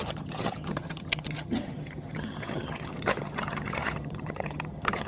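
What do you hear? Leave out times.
Plastic packaging of wipes crinkling and crackling as the packs are handled, in many short irregular crackles, over a low steady hum.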